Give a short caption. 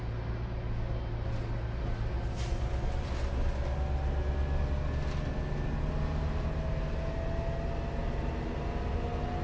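Renault Citybus 12M city bus on the move, heard from inside the passenger cabin: a steady low engine and road rumble, with a drivetrain whine that rises in pitch several times as the bus picks up speed.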